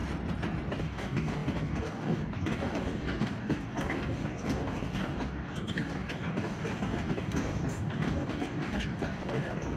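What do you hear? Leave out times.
Railway tank wagons of a long freight train rolling past close by, their wheels clattering steadily over the rail joints.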